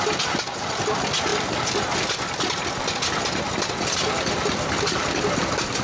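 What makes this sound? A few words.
stationary engine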